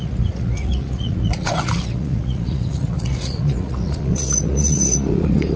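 Small birds chirping with short high calls, and two brief shrill whistles about four and a half seconds in, over a low steady rumble.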